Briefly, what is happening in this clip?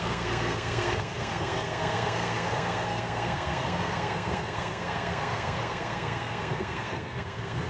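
Rail rescue-train vehicle PRT.00 03 running past while hauling a string of empty flat wagons, its engine hum and rolling noise fading as it moves away.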